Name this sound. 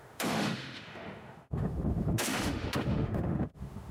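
rifle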